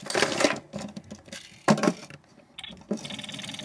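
Fujifilm FinePix S4400 bridge camera shooting a high-speed Top 40 burst: a rapid, even run of shutter clicks, starting about three seconds in after a few handling knocks on the camera.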